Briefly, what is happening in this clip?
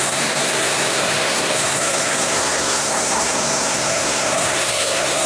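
Pressure washer running, its lance spraying a jet of water onto a car's foam-covered panels to rinse off the pre-wash, top down.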